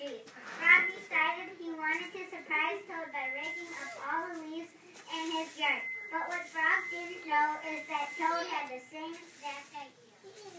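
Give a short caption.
A child's voice speaking almost without pause, with a thin, steady high whine coming and going behind it, the squeak of the room's loudspeaker.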